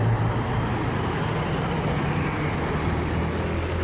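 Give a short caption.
Street traffic with a heavy road vehicle's engine running steadily.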